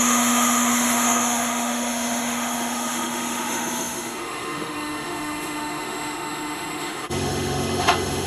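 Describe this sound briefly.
A metal-cutting band saw running through a steel bar, a steady machine sound. After a short break, electric arc welding crackles irregularly over a steady hum.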